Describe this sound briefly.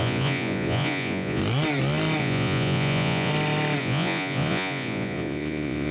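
Clone Husqvarna 372XP two-stroke chainsaw idling.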